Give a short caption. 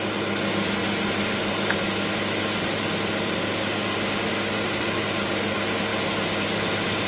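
Truck-mounted crane's engine running at a steady speed, an even mechanical hum. A few faint short chirps sound over it.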